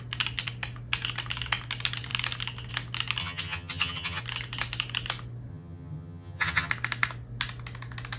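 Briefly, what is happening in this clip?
Typing on a foamless CIY GAS67 mechanical keyboard with a carbon-fibre plate, stock MMD Nipple linear switches and doubleshot ABS Cherry-profile keycaps: quick, continuous keystroke clacks.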